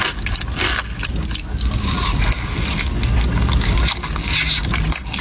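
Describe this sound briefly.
Close-up chewing and mouth noises from eating a burrito, full of small wet crackles and clicks, over a steady low rumble.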